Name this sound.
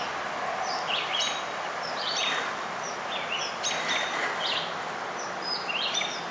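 songbird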